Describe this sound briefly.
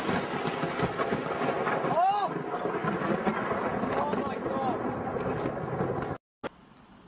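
Thunder rolling and crackling on after a very close lightning strike, over rain.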